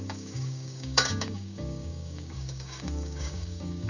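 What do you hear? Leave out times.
Chopped onion sizzling in a pan as a spoonful of flour is stirred in with a spatula to thicken the sauce. A few sharp scrapes of the spatula on the pan stand out.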